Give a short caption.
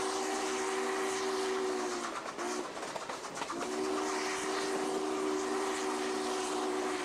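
Norfolk & Western 611's steam whistle sounding a chord in about five long blasts with short breaks, the last two almost run together, over the running noise of the locomotive at speed.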